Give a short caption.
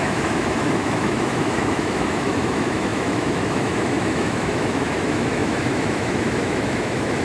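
Loud, steady rush of muddy floodwater pouring over a low dam's crest and across a submerged concrete causeway, the river in full flood.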